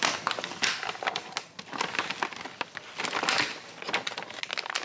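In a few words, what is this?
plastic packet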